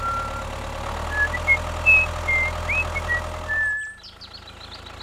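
Tractor engine running steadily as the toy tractor drives past, with short high chirps over it; the engine sound drops away about three and a half seconds in.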